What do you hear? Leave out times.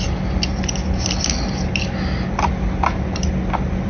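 Light clicks and ticks of a small diecast metal toy car being turned over in the fingers, over a steady low hum.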